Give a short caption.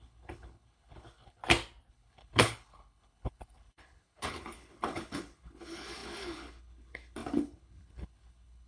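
Handling noise from moving the robot vacuum about: a series of separate sharp knocks and clatters.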